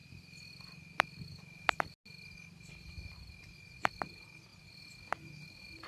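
Crickets trilling steadily, a high continuous tone, with a few scattered sharp clicks, the loudest near the end.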